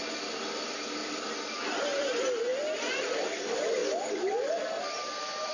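Metal lathe running, with a whine that wavers up and down in pitch through the middle.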